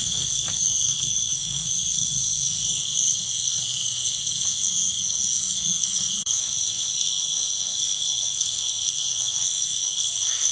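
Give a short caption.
Night chorus of crickets and other insects trilling steadily at several high pitches, stepping up abruptly in loudness a couple of times.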